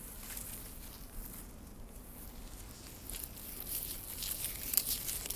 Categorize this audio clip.
Soundscapes > Nature